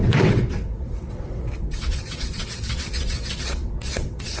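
Glock 43X pistol parts being scrubbed clean to prepare the metal surfaces for lubrication: a light click just after the start, then a run of faint, short rubbing strokes from about two seconds in.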